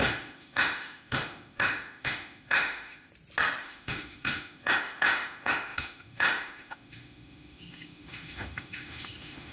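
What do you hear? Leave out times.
Hands sloshing a whole catfish in a plastic basin of water.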